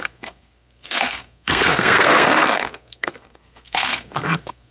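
Whole coffee beans rattling as spoonfuls are scooped and poured into the coffee maker's grinder basket: a short burst, a longer pour of about a second, then a few quicker, fainter ones.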